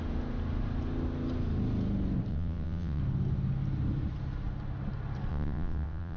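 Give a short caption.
Dodge Charger R/T's 5.7 Hemi V8 exhaust, heard from inside the cabin with the active exhaust valve held open in Track mode, droning steadily at low cruising speed.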